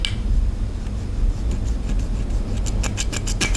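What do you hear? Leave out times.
Pressed glitter eyeshadow being scraped and crumbled with a small spatula in a plastic compact palette: fast, fine, gritty scratching, in spells with short pauses.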